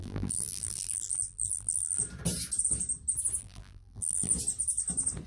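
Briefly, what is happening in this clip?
Mole squeaking: a rapid, high-pitched chittering in long runs broken by brief pauses, with light knocks and scrabbling in the bathtub.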